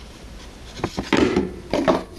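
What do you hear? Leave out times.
Hard plastic parts of a toy mini kitchen knocking and clacking as they are handled and fitted together.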